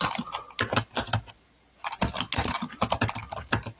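Typing on a computer keyboard: a run of separate keystrokes, a short pause a little before the middle, then a quicker run. It is the sound of backspacing over a typo and typing the sentence on.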